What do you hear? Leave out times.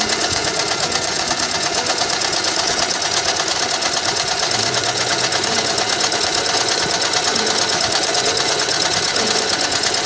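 Domestic electric sewing machine fitted with a darning foot, running steadily at speed and stitching continuously as it darns a tear in the fabric.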